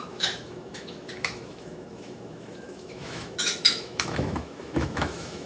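Scattered light clinks and knocks of kitchenware being handled, a few near the start and a busier cluster about three and a half to five and a half seconds in.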